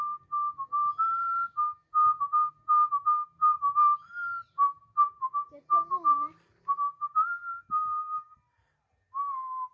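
A person whistling a tune: many short notes in a narrow high pitch range, stepping up and down with brief pauses. It ends on a falling note and one short, lower note near the end.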